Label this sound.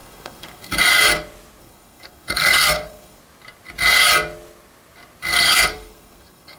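saw file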